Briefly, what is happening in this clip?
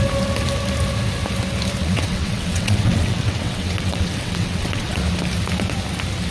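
Steady rain falling, with scattered drops ticking sharply on leaves and the ground.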